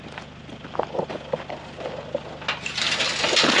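Galvanised steel field gate being pulled shut by hand: a few light knocks and clinks, then a louder rough noise in the last second or so.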